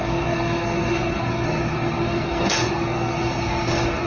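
A steady low electrical or fan-like hum, with one short knock or clack about two-thirds of the way in as clothing and objects are handled.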